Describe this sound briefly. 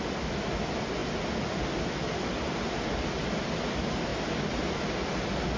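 Steady rushing noise of flowing water in an underground river cave.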